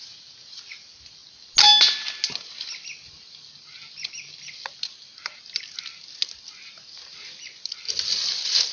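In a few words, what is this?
air rifle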